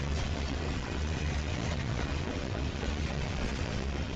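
Freight train rolling past: a steady low rumble with the clatter of its wheels on the rails.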